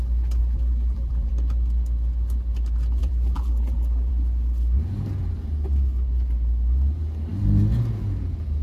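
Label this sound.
car engine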